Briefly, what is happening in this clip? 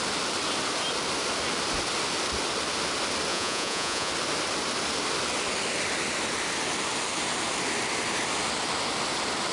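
Whitewater rapids rushing steadily over rocks, a loud even roar of river water that does not let up.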